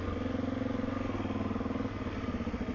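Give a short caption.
Suzuki DR-Z400E single-cylinder four-stroke engine running at low revs while the bike rides slowly up onto a vehicle barge.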